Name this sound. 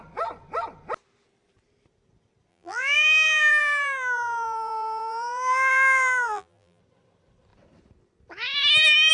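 dog, cat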